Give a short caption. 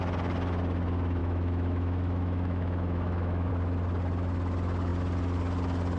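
Small two-seat helicopter heard from inside the cockpit with the doors off: rotor and engine running with a steady low hum and a constant rush of noise as it comes down slowly toward a landing in a hover.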